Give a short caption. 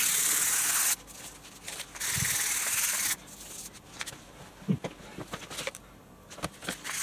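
Fine-grit sandpaper rubbed by hand back and forth along a Honda CB250's bare metal fork leg to polish it.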